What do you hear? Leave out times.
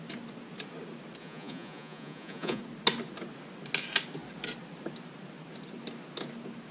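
Small, irregular clicks and taps of an M3 machine screw and nut being fitted by hand through the upper rail of a CrowBox housing, with a dozen or so sharp ticks spread unevenly.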